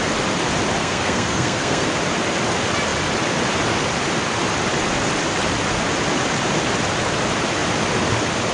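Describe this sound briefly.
Fast mountain river rapids rushing steadily over rocks.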